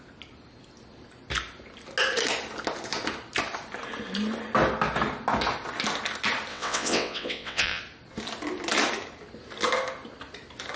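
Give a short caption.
Wet mouth noises of chewing a mouthful of gummy vitamins.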